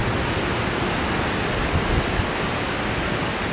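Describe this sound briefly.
Steady rushing noise of the Godavari River in flood, its fast muddy current swirling past the bridge piers.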